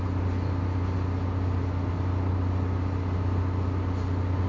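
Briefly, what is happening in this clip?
A steady low hum from a running machine, unchanging in pitch and level, with a few faint clicks.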